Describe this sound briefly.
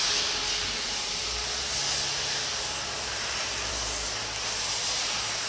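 Fiber laser cutting machine cutting stainless steel sheet.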